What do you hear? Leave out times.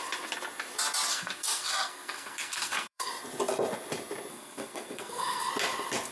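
Scattered clicks, taps and knocks of small plastic and metal faucet parts being handled at a kitchen sink.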